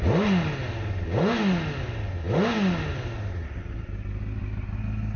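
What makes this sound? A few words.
motorcycle engine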